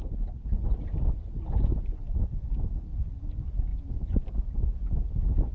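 Wind buffeting the microphone, a loud low rumble, with faint scattered clicks.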